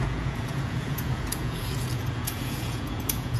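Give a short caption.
Metal vegetable peeler scraping the skin off a raw carrot in short, irregular strokes, over a steady low hum.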